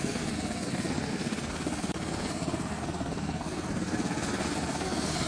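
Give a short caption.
Navy MH-60 Seahawk helicopter running on deck: the steady whine and rush of its twin turbine engines and turning rotors.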